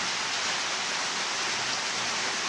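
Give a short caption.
Heavy downpour falling steadily onto the ground and onto muddy runoff water streaming across a yard: a loud, even hiss of rain.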